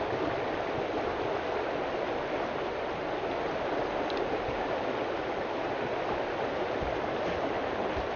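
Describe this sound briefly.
A fast creek rushing steadily, an even unbroken rush of water, with a couple of faint clicks.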